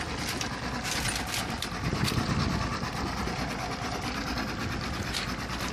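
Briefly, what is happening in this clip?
Mercury outboard motor idling steadily, with frequent small sharp clicks and taps over it.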